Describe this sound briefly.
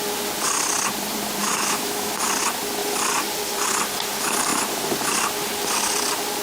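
A tabby cat purring softly, the purr swelling and fading in a steady rhythm with each breath in and out.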